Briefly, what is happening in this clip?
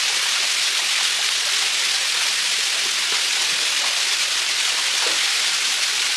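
Small waterfall pouring onto rocks into a pool: a steady rushing hiss, with occasional light splashing of water.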